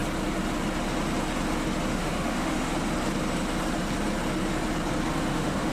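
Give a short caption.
The 9.2-litre DAF PR183S3 six-cylinder diesel of a 2008 Solaris Urbino 12 city bus starting up, heard inside the passenger saloon.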